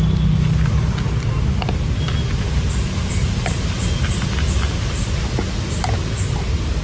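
A dog eating dry kibble from a plastic bowl: irregular sharp crunches and clicks of the pellets. Under it runs a steady low rumble.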